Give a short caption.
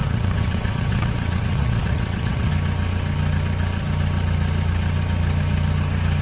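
VW T4 van engine idling steadily: a low, even hum.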